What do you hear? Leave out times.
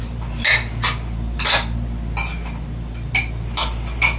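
Bangles clinking against a mug and bowl as a small child stirs and handles them: irregular light clinks.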